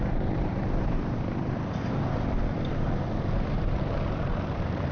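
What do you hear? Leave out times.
A Westland Sea King and a Westland Wessex helicopter flying past together: a loud, steady drone of rotors and engines, with a low pulsing beat from the rotor blades.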